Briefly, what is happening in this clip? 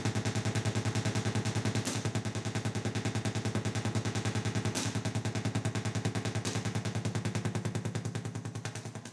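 Dual 833A vacuum-tube Tesla coil firing long sword-like sparks into the air: a steady, harsh, rapid buzz of spark discharges with occasional louder cracks.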